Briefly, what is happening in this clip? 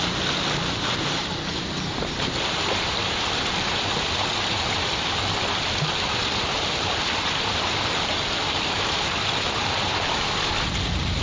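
Light clicks and rustles of eggs being handled in a woven basket.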